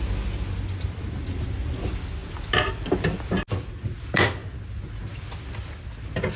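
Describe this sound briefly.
Scattered knocks and clatters of wooden workpieces and tools being handled on a workbench, in small groups.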